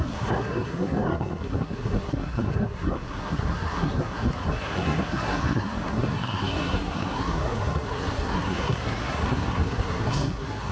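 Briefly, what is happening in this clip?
City street traffic: car, tricycle and motorcycle engines running and passing in a steady low rumble.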